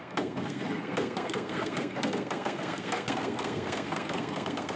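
Firecrackers packed into a burning Dussehra effigy going off in a dense, irregular crackle, with frequent sharper bangs over it.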